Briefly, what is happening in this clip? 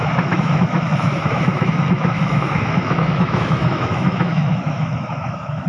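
A CC 201 diesel-electric locomotive (GE U18C) approaches and passes close by at speed.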